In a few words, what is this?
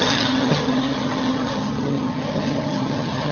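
hornbill wings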